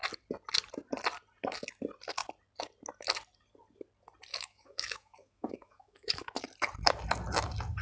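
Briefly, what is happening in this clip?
Close-miked chewing and crunching of a meal eaten by hand: shredded chicken and rice, with crisp bites of raw long bean, as irregular wet crunches and smacks.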